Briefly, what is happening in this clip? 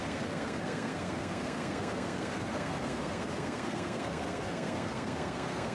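Rushing water of a rocky stream, a steady, even rush with no break.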